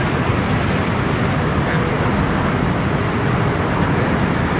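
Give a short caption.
Steady low rumbling of wind on the microphone with the wash of the river, no distinct event standing out.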